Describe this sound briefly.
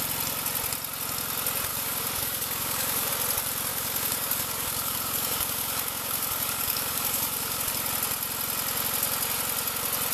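Tractor engine driving a wood splitter, running steadily at idle.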